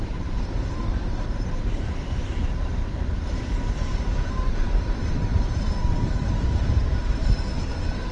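Freight train of tank cars and open-top hopper cars rolling past on a curve: a steady rumble of steel wheels on rail, with a thin, steady wheel squeal over it.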